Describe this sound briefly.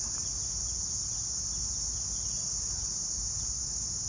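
Cicadas droning steadily in the park trees, with a few short bird chirps.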